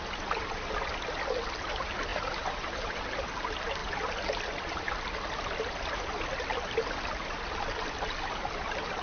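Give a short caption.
Calm river water flowing steadily, an even rushing babble with fine trickling detail and no breaks.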